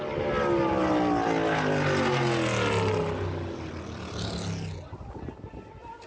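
Drag racing car engine at high revs, its pitch falling steadily for about five seconds as it swells and then fades. Quieter clicks and handling noise follow near the end.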